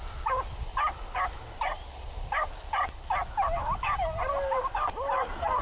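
A pack of beagles baying on a rabbit's track: short, high barks from several dogs overlapping a few times a second, thickening into a quicker run of yelps about four seconds in.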